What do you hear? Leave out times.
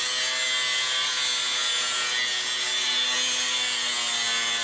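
Angle grinder with a cut-off wheel cutting through a bundle of metal shoe-rack tubes.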